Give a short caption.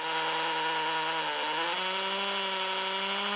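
Electric hammer drill boring into a stucco wall.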